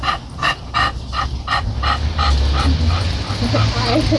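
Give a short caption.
Dogs playing.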